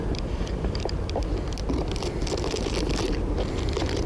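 Clear plastic food tub being handled close to the microphone: irregular crinkling and small clicks, getting busier about halfway through, over a low steady rumble.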